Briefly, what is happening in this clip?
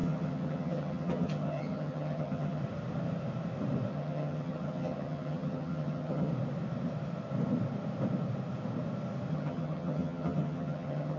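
JR West 221 series electric multiple unit running at speed: a steady rumble of wheels and running gear with a faint steady tone from the motors and gears, and a few sharp clicks along the way.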